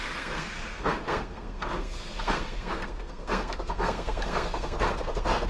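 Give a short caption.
A 107-year-old steam rotary snowplough at work, its rapid, evenly spaced steam exhaust beats over a rushing of thrown snow. Both grow steadily louder as it approaches.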